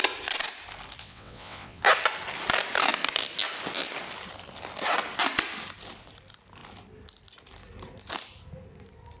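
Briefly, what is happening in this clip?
Packing tape being pulled off the roll in ripping bursts and wrapped around a plastic-bag parcel, with the plastic crinkling under the hands. The bursts come on and off throughout.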